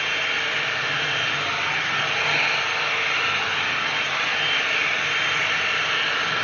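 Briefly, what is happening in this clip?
Tymo hot-air blow-dry brush running steadily while it is drawn through a section of hair: an even rush of blown air with a faint steady hum underneath.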